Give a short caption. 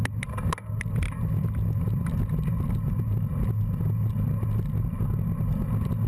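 Steady low rumble of wind buffeting and road vibration on a bike-mounted camera's microphone, riding in a pack of racing bicycles on a dirt road.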